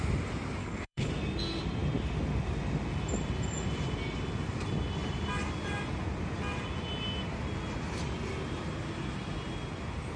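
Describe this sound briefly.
Steady city road traffic, vehicles passing with horns tooting now and then.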